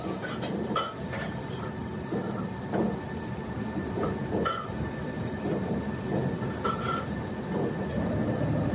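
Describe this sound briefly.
Stick (shielded metal arc) welding on a steel wheel rim.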